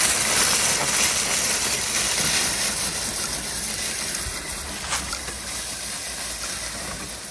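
1:10 scale Laegendary Grando RC crawler climbing a steep grassy hill, its brushed electric motor, drivetrain and tyres making a steady noisy sound that fades gradually as the truck moves away up the slope.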